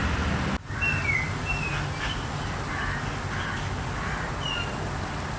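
Outdoor ambience: a steady low hum and hiss that drops out briefly about half a second in, followed by a few short, falling bird chirps.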